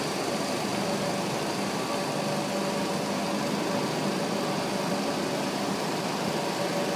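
Steady mechanical whirring of film projectors running in the gallery, with a faint constant hum.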